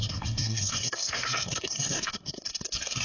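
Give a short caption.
Hand scrub brush scrubbing the grimy outside of an engine block, wet with diluted degreaser.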